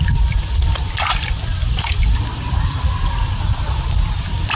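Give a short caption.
Water trickling and dripping off a wet cast net as it is lifted and picked over in shallow water, with a few small sharp splashes and a low rumble underneath.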